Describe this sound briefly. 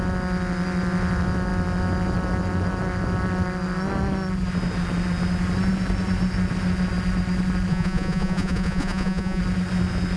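DJI F450 Flame Wheel quadcopter in flight, its four electric motors and propellers making a loud, steady buzzing hum, heard up close from the camera on the airframe.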